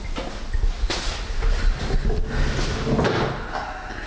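Knocks and clunks of a sport motorcycle being handled at its rear paddock stand, several sharp knocks over a low rumble.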